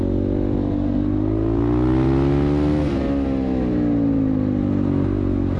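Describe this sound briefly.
Supermoto motorcycle engine being ridden hard, revs climbing and dropping over and over as it accelerates, shifts and shuts off for corners.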